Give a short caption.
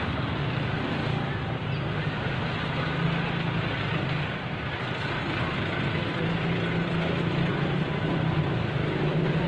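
Steady city street traffic.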